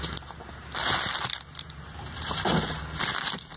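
Packing material crinkling and rustling in a cardboard box as it is handled, in a few short bursts.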